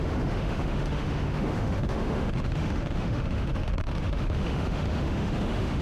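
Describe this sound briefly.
Motorcycle riding at speed: loud, steady wind rush on the microphone over the low, even drone of the running engine.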